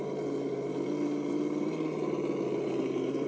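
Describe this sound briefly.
Axial RC scale crawler's electric motor and gear train whining as it drives, a steady drone whose pitch shifts with the throttle.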